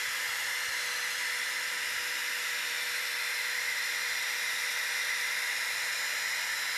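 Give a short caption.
Electric hand drill spinning a bent nail as a paddle to stir wall paint thinned with water in a bucket.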